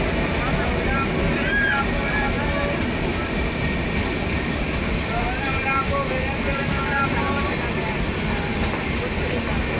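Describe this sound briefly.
Passenger train hauled by a WAP-7 electric locomotive rolling slowly into the station on an adjacent track: a steady, continuous rumble, with indistinct voices over it now and then.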